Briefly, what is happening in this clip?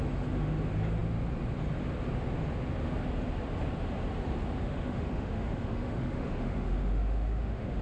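Steady city traffic noise with a heavy low rumble, heard from the upper deck of a Hong Kong double-decker tram that is standing still.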